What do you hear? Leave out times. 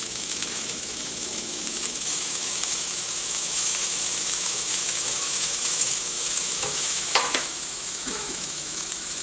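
Diced cured pork sizzling as it fries in a stainless steel skillet.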